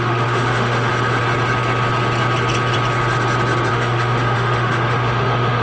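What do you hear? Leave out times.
Grizzly G0776 gunsmithing lathe running steadily while a boring bar, fed by hand, cuts and trues the worn bore of a cast iron pulley: a constant motor hum with the rasping of the cut.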